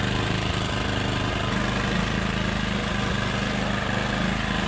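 Small gasoline-powered generator engine running steadily, its hum unchanging.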